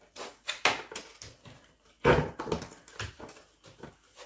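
Husky puppy biting and nosing a cardboard box: irregular crackles and scrapes of cardboard, loudest a little after two seconds in.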